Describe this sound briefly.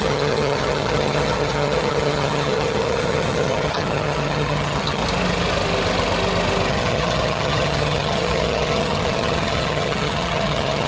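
Massey Ferguson 360 tractor's three-cylinder diesel engine working hard under load, hauling a heavily loaded trolley through soft mud.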